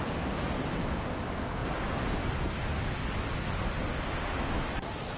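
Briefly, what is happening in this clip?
Large waterfall crashing onto rocks, a loud steady rushing roar of falling water and spray.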